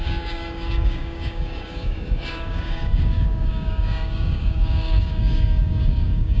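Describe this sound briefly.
Radio-controlled VTOL tailsitter plane's motor and propeller droning in flight overhead.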